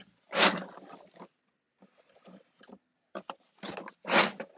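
Paper fibre rush strands being pushed and pulled through the woven seat and against the cardboard padding: scattered rustling and scraping, with two louder swishes, about half a second in and near the end.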